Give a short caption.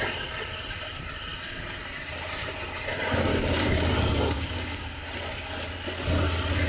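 Adventure motorcycle engine pulling uphill, its revs swelling and easing with the throttle several times, over the crunch and scrape of loose gravel under the tyres. A few sharp knocks.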